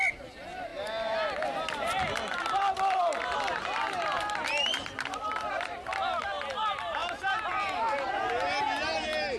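Many voices shouting and calling at once on a rugby pitch, players and touchline spectators overlapping so that no single words stand out. The shouting builds about half a second in and carries on thickly to the end.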